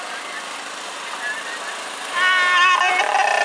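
A fire truck's horn sounding loudly about two seconds in: one steady tone that drops to a lower, rougher tone and cuts off near the end, over a background of street noise and voices.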